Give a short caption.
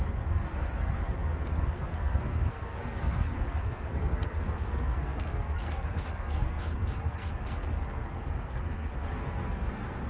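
Socket ratchet wrench clicking as bolts are worked loose, in three runs of quick, evenly spaced clicks.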